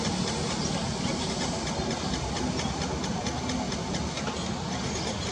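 Steady outdoor background noise with a low hum, like distant engine or traffic noise, and faint irregular ticking.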